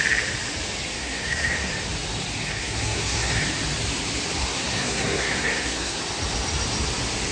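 Steady rushing noise of small waterfalls splashing over rockwork into a pool, with a low, uneven rumble underneath.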